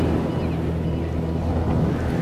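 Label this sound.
ocean waves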